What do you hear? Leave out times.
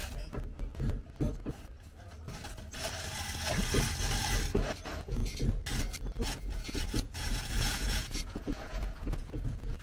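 Steel I-beam scraping and knocking on the tops of concrete-block walls as the crew works it into place, with irregular rubbing and clanks.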